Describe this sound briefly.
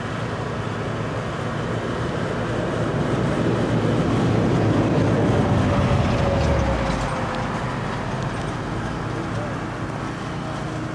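Steady outdoor traffic hum with a vehicle passing nearby.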